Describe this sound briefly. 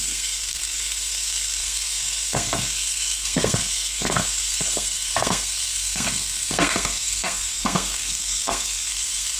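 Meat and bacon sizzling in oil on a hot carbon steel griddle, a steady high hiss.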